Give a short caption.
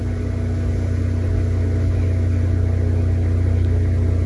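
Ceiling fan running.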